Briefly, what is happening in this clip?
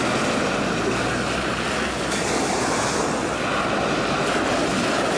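Small sea waves breaking and washing in over shallow sand, a steady rush of surf that swells and eases, dipping for a moment late on before rising again.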